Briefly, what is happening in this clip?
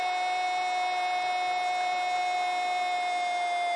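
A Brazilian football commentator's long drawn-out goal cry.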